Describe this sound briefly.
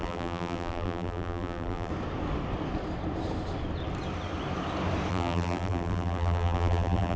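City street traffic.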